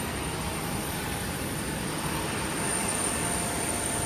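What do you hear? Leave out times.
Steady jet aircraft noise on an airport apron: a loud, even rumble with a thin, steady high whine over it.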